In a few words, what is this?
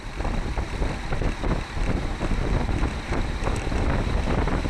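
wind noise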